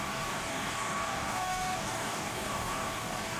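Parked fire trucks' engines running: a steady mechanical hum with a few faint steady tones.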